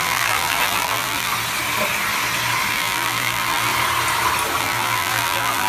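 LUSH Rocket Science bath bomb fizzing under bath water: a steady, even hiss of bubbles.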